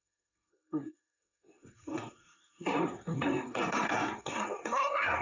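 After water is added to the chicken frying in a steel wok, loud sizzling with a steel ladle knocking and scraping against the pan starts about halfway in. Near the end a child's whining voice comes in.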